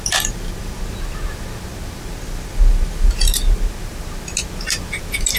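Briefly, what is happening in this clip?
Small, sharp clicks and ticks of a precision screwdriver and tiny metal screws and brackets being handled on an iPhone SE display assembly.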